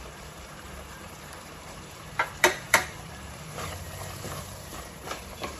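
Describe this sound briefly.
Onion-tomato masala sizzling steadily in a pan while a wooden spatula stirs and scrapes it. Scattered sharp knocks and clicks come through it.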